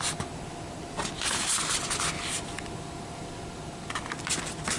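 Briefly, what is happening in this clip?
Rustling and clicking of a DVD case being handled close to the microphone, in two short spells.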